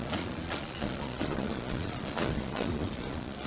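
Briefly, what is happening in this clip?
Freight train of autorack cars rolling past: a steady rumble of steel wheels on the rails, with frequent sharp clicks and clanks as the wheels roll over the track.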